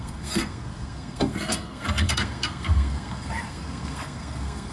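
A few faint, irregular metallic clicks and taps from a wrench turning the nut on a front thrust-arm ball joint stud, the stud held from spinning with a Torx key, as the nut is run down before torquing.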